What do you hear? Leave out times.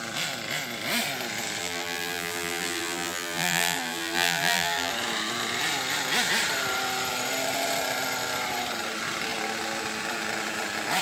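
Small nitro (glow-fuel) two-stroke engine of an RC monster truck running, alternating between a steady idle and repeated revs whose pitch climbs and falls.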